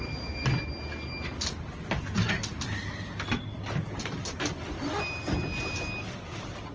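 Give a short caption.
Passengers boarding a suburban electric train: footsteps and a few sharp knocks over the carriage's steady low hum, with two long high beeps, typical of the train's door warning.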